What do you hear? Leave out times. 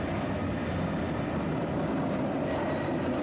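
San Francisco cable car rolling along its slotted street track: a steady rumble of wheels on rail, growing a little louder as the car draws close.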